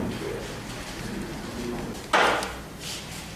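A single sudden knock or slam about two seconds in, dying away over about half a second, against low room noise.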